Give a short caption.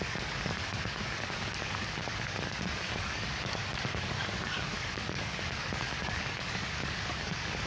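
Heavy rain falling steadily on a forest floor of dead leaves, a dense even patter of countless drops.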